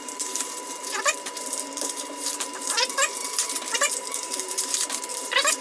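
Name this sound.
card pack wrapper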